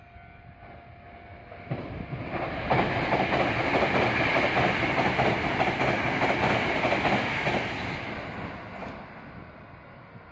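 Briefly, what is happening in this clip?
A Hankyu 8000 series electric train passes through the station at speed.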